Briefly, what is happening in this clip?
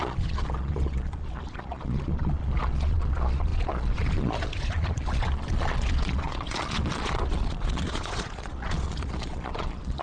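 Wind buffeting the microphone over water splashing and lapping against the hull of a Hobie Lynx pedal kayak as it moves through choppy water, with many short, irregular splashes.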